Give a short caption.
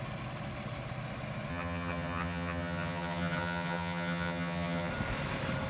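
Aerial ladder fire truck's diesel engine running as it manoeuvres.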